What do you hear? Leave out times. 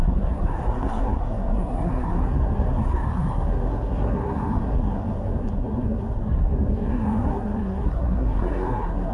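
Car driving on city streets: a steady low road rumble.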